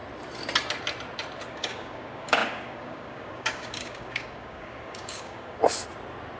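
Metal hand tools clicking and clinking against the fittings of a horizontal bandsaw as it is worked on: about ten sharp knocks at irregular intervals, two of them louder, over a low steady hum.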